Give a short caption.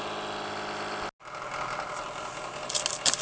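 Electric cooktop running with a steady electrical hum and whir. It sounds across several spliced takes, and a few light taps and scrapes come from the fuel being worked by hand.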